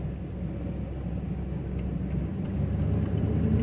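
Chevrolet Silverado pickup driving slowly on pavement, heard from inside the cab as a low engine hum with tyre noise. About halfway through, the engine note steps up and grows louder as the truck picks up speed.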